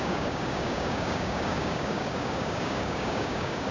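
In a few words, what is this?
waterfall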